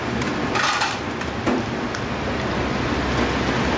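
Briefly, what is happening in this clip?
A hand working thick meatball batter in a stainless steel bowl: wet slaps and scattered knocks against the metal, over a steady background hum.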